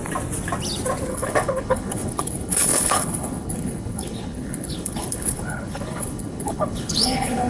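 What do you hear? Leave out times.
Hens foraging on grass.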